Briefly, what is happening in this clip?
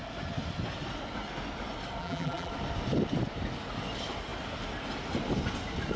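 Diesel-hauled intermodal container freight train passing at speed, its container wagons rumbling and clattering over the rails and pointwork, with steady rolling noise that swells a few times.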